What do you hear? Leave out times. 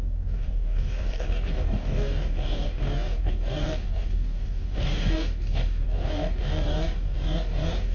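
An engine revved in short repeated bursts, its pitch rising with each one, over a steady low rumble.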